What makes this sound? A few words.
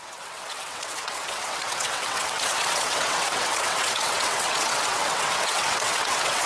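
rain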